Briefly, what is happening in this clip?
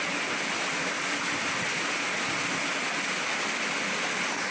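Small waterfall pouring steadily into a rock pool, an even splashing hiss.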